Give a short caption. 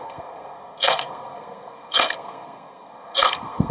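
LCT AKMS airsoft electric gun (AEG) with stock gearbox and stock hop firing single shots.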